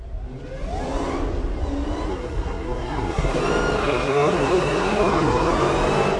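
A Dodge Challenger SRT Demon 170's supercharged 6.2-litre HEMI V8 revs up in the first couple of seconds, then is held at high revs and grows loudest near the end. It is doing a burnout, with the rear tyres squealing and smoking.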